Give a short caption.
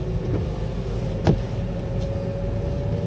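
Steady rumble of a car driving on a wet highway, heard from inside the cabin, with engine and tyre noise.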